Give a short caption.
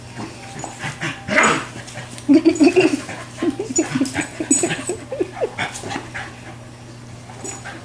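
Two dogs, a German Shepherd/Chow mix and an American Bulldog/Pointer mix, at play: scattered barks and grumbling vocal noises.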